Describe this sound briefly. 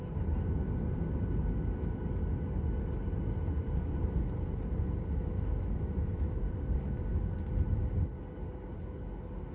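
Cabin noise inside a Boeing 737-800 taxiing: steady low rumble with a constant whine from the CFM56 engines at idle.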